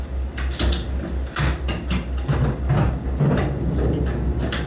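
A steady low hum under a scatter of sharp knocks and clicks, the loudest about a second and a half and three and a half seconds in.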